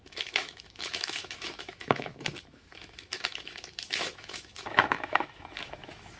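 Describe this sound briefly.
Irregular crinkling and rustling of handled material, in uneven bursts with a few sharp clicks.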